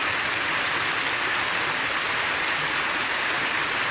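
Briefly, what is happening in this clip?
Shallow mountain river running over stones and gravel: a steady babble and rush of water over rocks.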